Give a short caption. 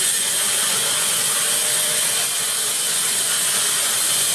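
Sawmill band saw cutting lengthwise through a large timber log: a steady, loud hiss of the blade running through the wood.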